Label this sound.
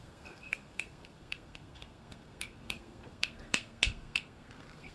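chicks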